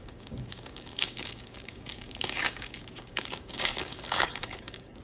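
Topps Chrome baseball card pack's foil wrapper being torn open and pulled apart by hand, in a run of short rustling bursts from about half a second in until shortly before the end.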